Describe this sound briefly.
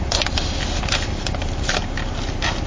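Plastic anti-static bag being torn and peeled open by hand, crinkling with irregular sharp crackles and clicks, in small clusters.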